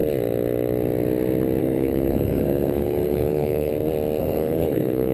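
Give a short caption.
Rieju Marathon 125 AC's single-cylinder four-stroke engine running through an open, unbaffled exhaust while being ridden.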